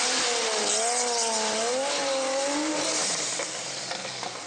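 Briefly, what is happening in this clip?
Drift car engine revving up and down quickly as the throttle is worked through a slide, with tyre squeal.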